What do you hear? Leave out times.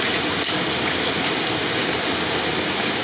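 Shallow stream running steadily, with a few light clicks and wet squelches from hands working through a wet cast net to pick out the catch.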